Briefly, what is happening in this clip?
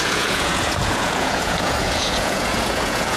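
Steady rushing outdoor background noise.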